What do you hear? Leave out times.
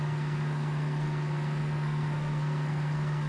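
Old belt-driven circular sawmill running, a loud, unchanging drone with a strong low hum and a hiss of noise above it.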